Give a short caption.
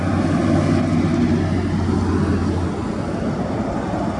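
Diesel-electric freight locomotive running as it approaches at walking pace.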